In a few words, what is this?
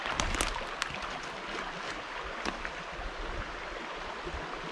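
stream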